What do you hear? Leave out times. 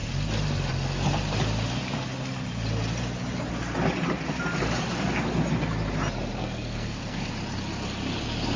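Diesel engine of heavy earth-moving machinery running at a work site.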